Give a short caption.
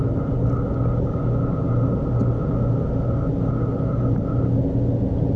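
A machine running with a steady, low hum.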